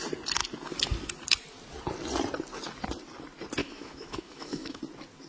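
Eating at a table: a few light clicks of a ceramic bowl and spoon in the first second and a half, then quiet chewing.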